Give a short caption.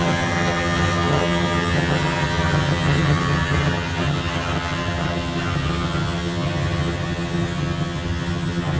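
Hovercraft lift fan driven by a hydraulic motor.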